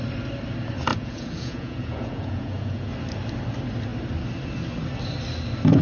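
Hand-tool work on fan motor wiring: a sharp click about half a second in, then near the end a loud clunk and a lighter knock just after, as if red-handled pliers are set down on metal, over a steady low hum.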